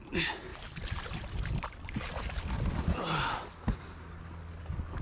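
Small inflatable boat being launched into shallow water: water sloshing against the pontoons, with the hull rubbing and a few sharp knocks.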